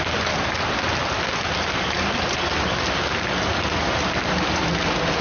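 Steady rushing of the flooded Cumberland River running high and fast, an even noise without breaks.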